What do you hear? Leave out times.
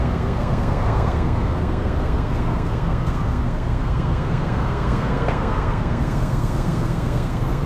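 A steady low rumble of background noise, with faint, indistinct voices now and then.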